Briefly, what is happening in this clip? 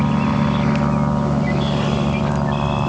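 Steady drone of a running motor, holding one pitch throughout, with faint short high chirps scattered over it.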